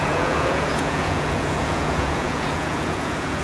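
Steady low rumble and hum of a train approaching in the distance, mixed with the noise of road traffic.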